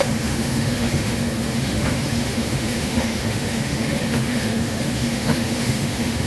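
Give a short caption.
Cucumber and carrot sizzling in a nonstick frying pan over a gas burner, over a steady low hum.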